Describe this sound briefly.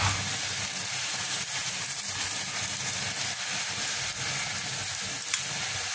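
Layered Moroccan flatbreads (rghaif) sizzling steadily in oil in a cast-iron pan.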